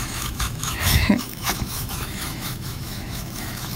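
Small plastic pick scraping and picking at a soft, water-soaked excavation bar: faint, irregular gritty scratching, a little louder about a second in.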